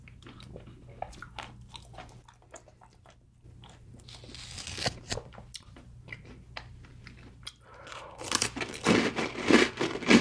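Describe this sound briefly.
Close-miked chewing and crunching of crunchy chocolate snacks.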